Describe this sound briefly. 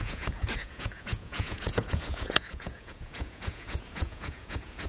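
Pekingese scratching and digging at a bed sheet: rapid scraping and rustling of fabric under its paws.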